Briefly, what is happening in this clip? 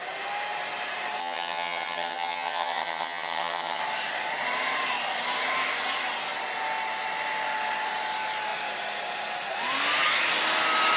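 Handheld hairdryer blowing air.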